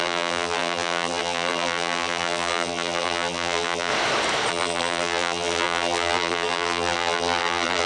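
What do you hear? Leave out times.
A diesel train approaching and passing on the rails.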